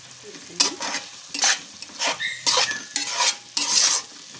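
Steel spatula stirring and scraping through chicken curry in a metal kadai as chilli powder is mixed in. A series of sharp scrapes starts about a second in, with a brief squeal of metal partway through.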